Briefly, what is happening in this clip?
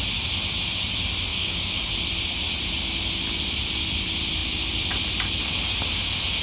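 Cicadas in a dense, steady chorus, a high hiss that holds level throughout, over a low rumble.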